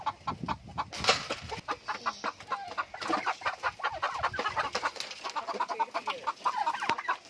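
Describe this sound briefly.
A flock of chickens clucking continuously, many birds at once in a rapid, overlapping chatter.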